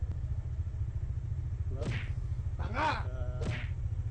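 Kawasaki Dominar 400's single-cylinder engine idling at a standstill, with a steady low pulsing rumble. Over it are two short whip-like swishes, and a brief voice-like cry rising and falling about two and a half seconds in.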